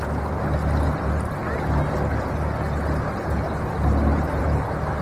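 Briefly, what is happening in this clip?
Water swishing and splashing along the hull of an electric boat under way, with the motor itself unheard. A low rumble comes and goes underneath.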